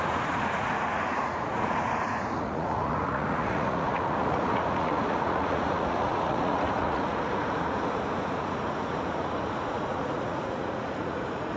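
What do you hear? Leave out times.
Caterpillar 325D hydraulic excavator's diesel engine running under load as the boom and bucket dig, its note rising and falling a couple of times with the working movements.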